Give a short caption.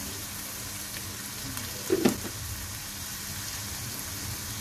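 Diced potatoes, quince and onions sizzling steadily in oil in a wok.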